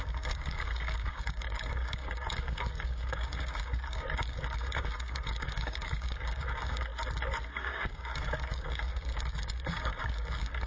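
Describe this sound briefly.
Wind buffeting the microphone of a bike-mounted action camera as a mountain bike rolls along a rough dirt trail, with a steady rumble and constant small rattles and knocks from the bike.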